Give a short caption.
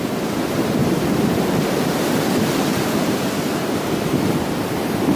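Small sea waves breaking and washing up a sandy beach in a continuous surf wash, with wind rumbling on the microphone.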